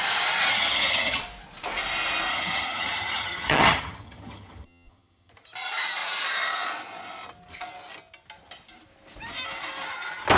Soundscapes > Other
Screen door at Kluane Cabins
A screen door with creaky hinge opens and closes. One version from inside a cabin, the other from outside? Door constructed of wood. Recorded at the Kluane Cabin at Kluane Cabins near Kathleen Lake, Yukon.
door-hinge, field-recording, kluane-cabins, kluane-national-park, screen-door, squeaky-hinge, yukon